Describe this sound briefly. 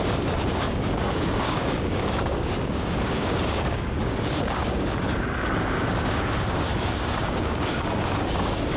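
Steady road and wind noise from a car driving along: a constant low rumble with hiss, with wind buffeting the microphone.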